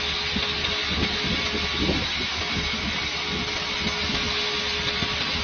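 Two electric centrifugal water pumps running together: a steady motor hum and whine, with an irregular rough rattle. The rattle is the very strange noise of the unrepaired pump, which the repairer puts down to rusted, worn internals needing new bearings, capacitor and seals.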